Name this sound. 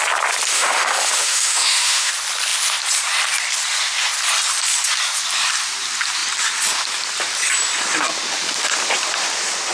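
footsteps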